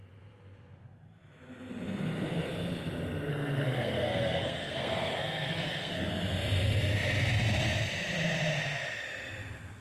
I made disgusting noises with my mouth to sound like a monster and did some pitch lowering and what not.
grrroooahhhhsuuguhhhh aaaaaaauhhh ggghhuuhaaa *monster for "use the sound file for whatever you want"